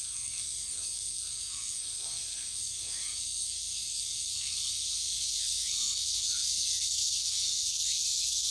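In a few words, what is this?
cicada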